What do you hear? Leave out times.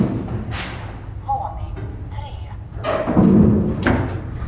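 Metal clanks and bangs from a 1929 ASEA traction freight elevator and its collapsible scissor gate, over a low steady hum.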